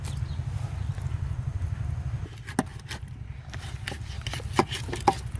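Cut pieces of wallago catfish are put down on a metal platter, giving several short sharp knocks and wet slaps over a steady low rumble.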